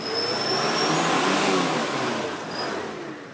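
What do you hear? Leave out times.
Daihatsu Feroza's four-cylinder engine revving hard in two long bursts under load on a steep off-road climb.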